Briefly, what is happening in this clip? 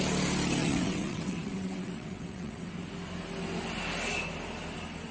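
Road traffic.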